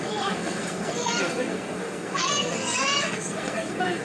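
Several short bursts of high-pitched children's voices, the longest and loudest between about two and three and a half seconds in, over the steady low hum of a passenger ferry's engines.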